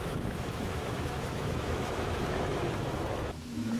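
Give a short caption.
Jeep driving off-road, its engine running with a steady low rumble under a rough wash of noise.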